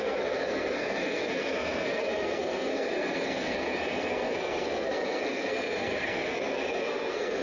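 Passenger coaches of an electrically hauled train rolling past close by: steady wheel-on-rail noise that eases off slightly near the end as the train draws away.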